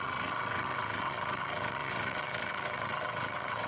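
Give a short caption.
Scroll saw running and cutting a wooden puzzle piece, with a steady machine noise. The workpiece is hitting onto the saw's table as the blade runs.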